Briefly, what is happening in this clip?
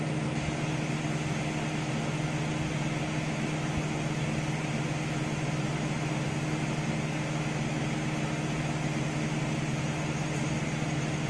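Desktop computer running: a steady low hum with fan whir that does not change.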